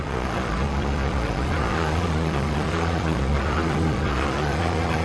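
Kubota M1-85 tractor's diesel engine running with the PTO engaged, driving the rear-mounted rotary tiller. The engine speed steps up a little about half a second in and again about two seconds in.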